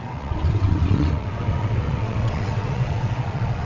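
Low, steady engine rumble that comes up about half a second in and then holds.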